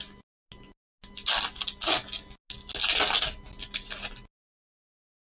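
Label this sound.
card pack wrapper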